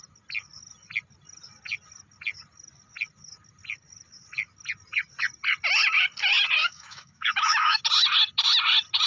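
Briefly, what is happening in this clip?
Bush quail calls played back as a hunting lure.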